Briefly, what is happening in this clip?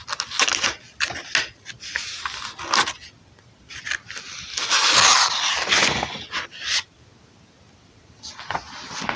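Paper pages of a hand-drawn picture book rustling and scraping as they are handled, in short scattered bursts with a few clicks.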